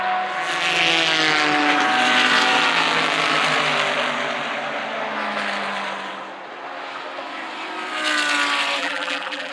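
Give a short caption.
A string of race cars passing one after another at full throttle, about six loud passes. Each engine climbs in pitch and drops back at every upshift as the cars accelerate through the gears.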